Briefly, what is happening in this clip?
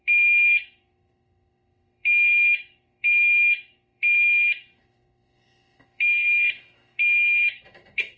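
Mircom FHS-340 fire alarm horn sounding in the temporal three-pulse pattern.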